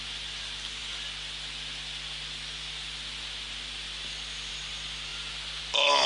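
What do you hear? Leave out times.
Low steady electrical hum from the sound system in a pause between sentences.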